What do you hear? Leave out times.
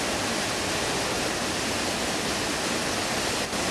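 Treated wastewater rushing and churning through the plant's outfall channel as it is discharged: a steady, loud rush of water.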